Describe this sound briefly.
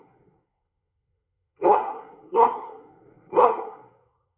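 A dog barking.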